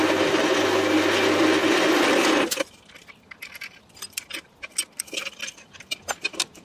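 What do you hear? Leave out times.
Drill press driving a twist bit through mild steel flat bar: a steady cutting and motor noise.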